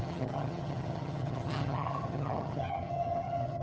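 Steady low hum under general room noise, with a person's voice drawn out in the last second or so.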